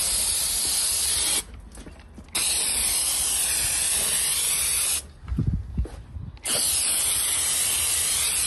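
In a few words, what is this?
pressure sprayer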